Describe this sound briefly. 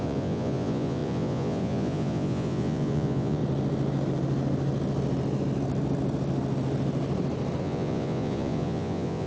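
Robinson R44 Clipper II helicopter in cruise flight, heard from inside the cabin: a loud, steady drone of rotor and six-cylinder Lycoming piston engine noise.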